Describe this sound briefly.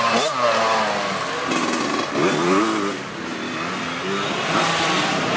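Small youth dirt bike engines revving, their pitch climbing and dropping again and again with the throttle.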